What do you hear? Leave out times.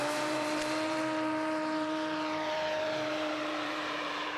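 Engine of a radio-controlled model tow plane running at full throttle for an aerotow take-off.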